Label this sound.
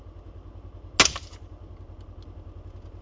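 rifle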